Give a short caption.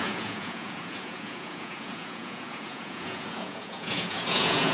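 1944 Willys MB jeep's four-cylinder flathead engine running steadily just after being started on a newly fitted push-button starter and solenoid.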